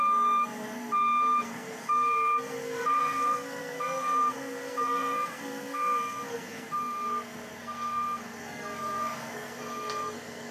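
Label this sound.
skid steer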